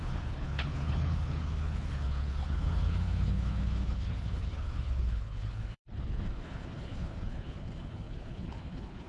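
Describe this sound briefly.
Engines of lifted off-road SUVs driving slowly across loose sand, their pitch rising and falling as the drivers get on and off the throttle.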